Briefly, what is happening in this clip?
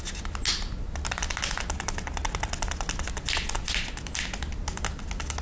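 Crinkling of a Magnum ice cream bar's shiny plastic wrapper squeezed and rubbed between the fingers: scattered crisp crackles.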